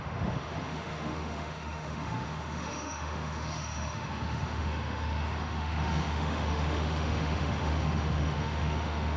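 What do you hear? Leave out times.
A heavy diesel engine runs with a steady low drone that slowly grows louder.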